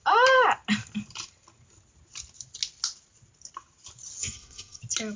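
A short hummed vocal sound with a rising-then-falling pitch just after the start, then scattered small clicks and crinkles of a plastic Tube Heroes capsule tube being handled and worked at by hand to open it.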